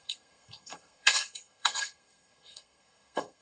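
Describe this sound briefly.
Metal spoon clinking and scraping against a plate in short, irregular strokes, about eight in all.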